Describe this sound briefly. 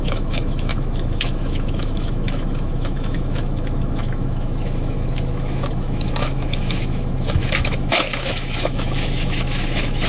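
Plastic fork scraping and scooping through food in a takeout bowl, with chewing and scattered clicks, over a steady low hum.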